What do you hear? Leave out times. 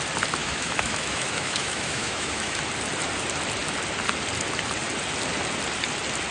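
Steady rain falling in a conifer rainforest: an even hiss with scattered louder drops striking close by.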